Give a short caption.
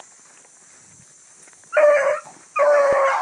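Bluetick hounds baying on the track of a running rabbit, giving voice in short bawls.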